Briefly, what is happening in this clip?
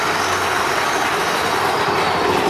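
Big Thunder Mountain Railroad mine-train roller coaster heard from on board: a steady, loud rumble of the cars running along the track.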